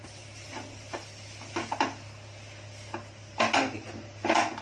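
Metal spatula scraping and knocking against a metal kadhai as gram flour (besan) is stirred and roasted, in irregular strokes that are loudest about three and a half and four and a half seconds in.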